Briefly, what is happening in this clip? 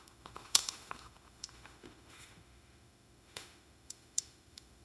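Close-up handling noises.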